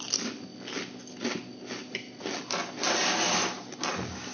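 A man biting into and chewing a tramezzino sandwich close to the microphone, with many small mouth clicks and a longer rustling hiss about three seconds in.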